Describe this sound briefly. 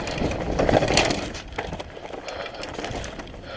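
Mountain bike rolling fast over a dirt trail: tyre noise with many sharp clicks and knocks from the bike rattling over the ground.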